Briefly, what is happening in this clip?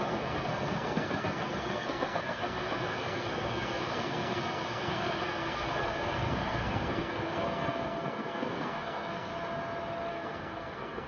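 A Class 66 diesel locomotive's two-stroke V12 engine growing louder as it approaches and passes.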